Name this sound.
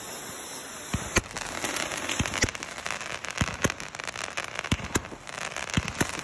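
firework cake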